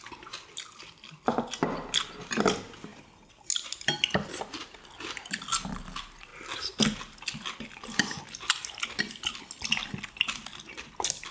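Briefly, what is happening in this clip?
Eating sounds: wet chewing and slurping of tteokbokki in sauce, with chopsticks clicking against ceramic plates and bowls at irregular moments.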